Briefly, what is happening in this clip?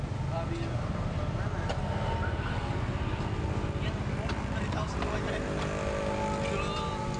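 Street traffic with motorcycles running past, under a steady low rumble, with indistinct voices talking nearby.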